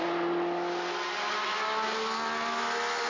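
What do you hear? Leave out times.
Race car engine held at high revs.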